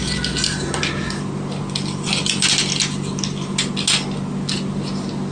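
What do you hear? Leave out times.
Plastic transforming robot toy being worked by hand.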